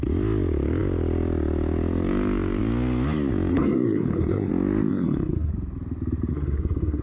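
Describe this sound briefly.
Honda CRF450R dirt bike's single-cylinder four-stroke engine riding through sand, revving up and down several times.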